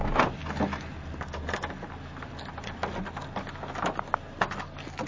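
A bunch of keys jangling and clicking against a door's lock and lever handle as a key is worked in the lock, in three short rattling clusters with the last near the end.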